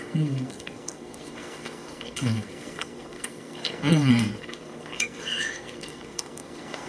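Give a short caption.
Metal forks clinking and scraping on ceramic dinner plates as food is picked up and eaten.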